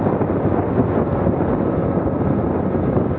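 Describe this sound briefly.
A motor vehicle on the move: a steady low engine note that rises and falls in pitch a few times as the speed changes, under a constant rush of wind noise on the microphone.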